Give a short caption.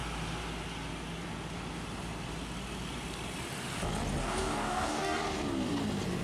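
Heavy diesel trucks running and pulling past at low speed: a steady engine drone over traffic noise.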